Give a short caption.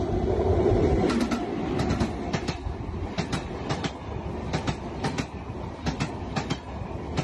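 An Indian Railways express passing at speed.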